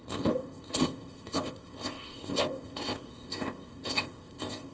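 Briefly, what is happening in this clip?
Mower blade nut turned by hand on the deck spindle.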